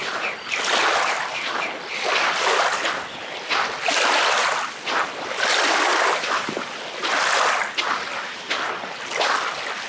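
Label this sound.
waves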